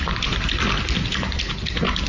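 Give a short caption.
Domestic cat lapping liquid from a ceramic plate.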